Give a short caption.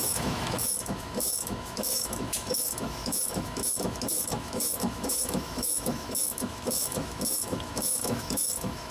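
Ratcheting box-end wrench (GearWrench) working the upper shock-mount nut off a Honda Civic rear shock.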